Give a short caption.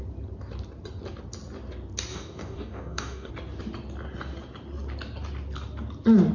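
Close-up eating sounds from a seafood boil: chewing, lip smacks and sucking at shellfish and sauce, with scattered wet clicks throughout.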